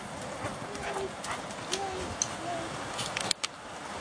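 Light tapping of a dog's paws on concrete as it trots, with a few faint, short voice sounds and a cluster of sharp clicks near the end.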